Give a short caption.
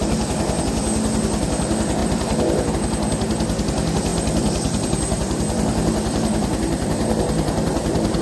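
Bell 412 twin-turbine helicopter hovering low: the rapid, steady chop of its four-blade main rotor over the engine noise.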